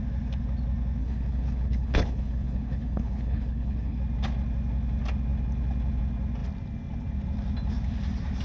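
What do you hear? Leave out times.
A vehicle engine idling steadily.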